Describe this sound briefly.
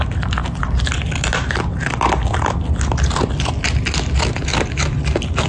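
A small dog crunching and chewing a hard dog biscuit, with many irregular sharp crunches as the biscuit breaks apart.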